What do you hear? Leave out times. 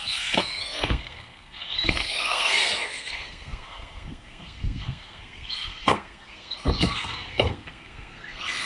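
LC Racing LC12B1 1/12-scale RC buggy's 5300kv brushless motor whining up and down in pitch in repeated bursts as the throttle is worked around the track, with several sharp knocks and clatters from the buggy on the track surface.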